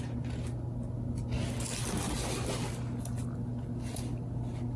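Plastic crinkling and rustling as a diamond painting canvas with its clear protective film is handled, densest about two seconds in, with a few light clicks, over a steady low hum.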